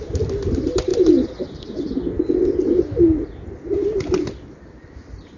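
Domestic hünkari pigeons cooing, a run of short overlapping coos one after another that dies down in the last second or so.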